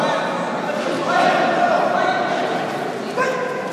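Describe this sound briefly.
Loud, drawn-out human shouts, three in a row, echoing in a large sports hall while a Nippon Kempo bout is fought.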